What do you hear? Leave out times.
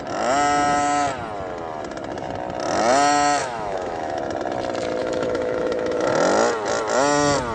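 Radio-controlled short-course truck's small two-stroke engine, revving in repeated bursts as it accelerates and slows, its high buzzing pitch sweeping up and down, with a few stretches of steady running at high revs.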